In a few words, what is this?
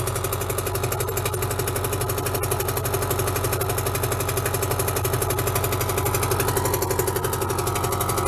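outboard motor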